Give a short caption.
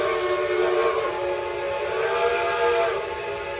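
Whistles of several steam locomotives blowing at once, a loud chord of overlapping steady tones that waver slightly in pitch.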